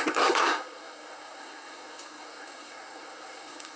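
Metal jewellery pliers clinking and clattering against each other and the table as a pair is picked up, a quick cluster of knocks within the first second. After that only a few faint ticks.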